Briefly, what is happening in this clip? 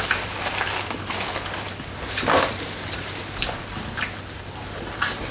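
Seafood being picked out of a plastic bag with plastic-gloved hands: crinkling plastic and scattered sharp clicks of shells being pulled apart.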